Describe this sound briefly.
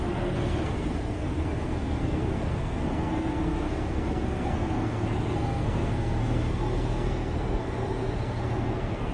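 Ikarus 435 articulated bus heard from inside: the diesel engine runs with its pitch rising and falling as the bus speeds up and changes gear.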